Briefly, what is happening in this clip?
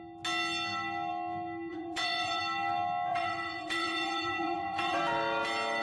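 Three swinging church bells in a steel belfry ringing a full peal.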